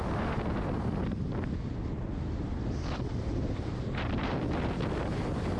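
Wind buffeting the microphone of a skier's body-worn camera during a descent, a loud steady rumble. A few short hisses of the skis sliding through snow in the turns stand out over it.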